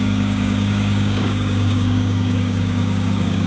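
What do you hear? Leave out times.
Twin-turbo Audi R8 V10 Plus 5.2-litre V10 idling steadily.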